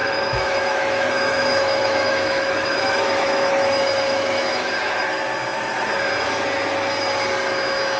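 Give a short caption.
Dyson DC01 dual-cyclone upright vacuum cleaner running with a steady motor whine as it is pushed over carpet.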